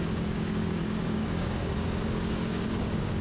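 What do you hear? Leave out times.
Single-cylinder four-stroke Briggs & Stratton Animal engine of a caged racing kart running at high revs, heard on board, holding a nearly constant pitch under steady throttle with a hiss of wind and tyres over it.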